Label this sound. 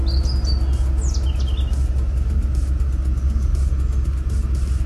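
bird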